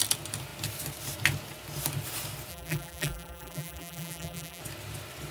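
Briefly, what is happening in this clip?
A KF clamp being fitted by hand around a glass flange and a stainless steel flange on a vacuum pump inlet and its wing nut closed: a run of small, light metal clicks and taps over a faint steady low hum.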